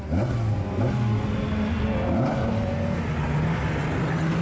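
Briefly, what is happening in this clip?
Ford Escort Mk2 rally car's engine revving hard, its pitch rising and falling again and again through gear changes and lifts off the throttle as it works through a hairpin.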